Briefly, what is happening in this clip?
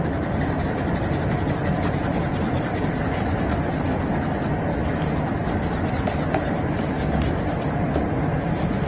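Cloth wrapped over the fingers rubbing a suede Paraboot Michael shoe upper in repeated strokes, a soft scratchy scrubbing that comes and goes as the dirt is wiped off. A steady low hum of room noise runs underneath.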